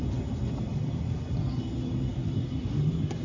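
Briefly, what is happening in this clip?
Bissell MultiClean vacuum running over carpet: a steady low rumble.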